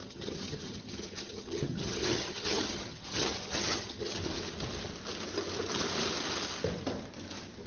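Clear plastic bag crinkling and rustling as hands pull it off a mixer grinder's motor base, in many quick crackles. It is loudest about one and a half to three and a half seconds in and dies down near the end.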